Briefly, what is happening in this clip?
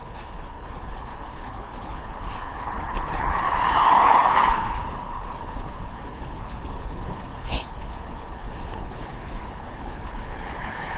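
Wind buffeting the microphone of a chest-mounted GoPro on a moving bicycle, with motor vehicles passing on the road.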